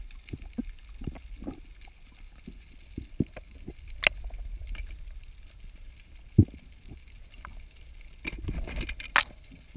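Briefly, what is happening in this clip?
Underwater sound picked up through a camera housing.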